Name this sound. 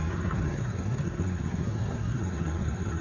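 outboard motor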